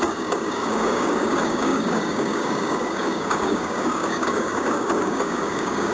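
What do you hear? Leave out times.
Model freight train rolling past close by: steady rolling noise of its metal wheels on the track, with no break until the last cars go by.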